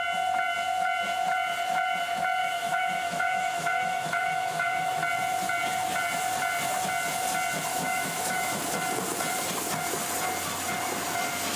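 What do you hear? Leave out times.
C11 207 steam tank locomotive passing close by, working with chuffing exhaust that swells as it goes past.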